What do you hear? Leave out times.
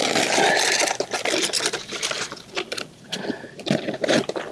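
Irregular crunching and crinkling as a crashed foam RC plane is picked up and handled in dry grass, with footsteps through the dry grass.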